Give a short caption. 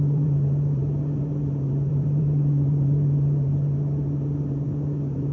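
Turboprop aircraft's propeller and engine drone heard from inside the cabin.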